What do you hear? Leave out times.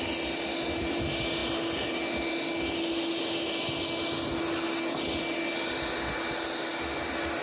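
DeWalt 20V cordless vacuum running steadily, a constant motor whine over the rush of air, as it picks up scraped debris from the countertop, with a few small ticks along the way.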